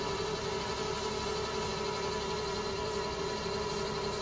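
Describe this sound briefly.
Xiaomi Mi Drone 4K quadcopter hovering in place: a steady propeller hum with one strong low tone and fainter higher tones above it.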